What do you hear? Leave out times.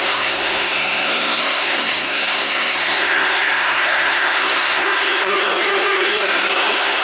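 Large Makita angle grinder with a cut-off wheel cutting through rusty steel plate: a harsh grinding hiss over a motor whine that sags and recovers as the wheel is loaded.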